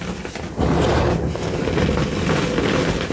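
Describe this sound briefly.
Hands crushing and squeezing dry gym chalk blocks into loose powder: continuous soft, crumbly crunching with a sharp crack now and then as a firmer lump breaks.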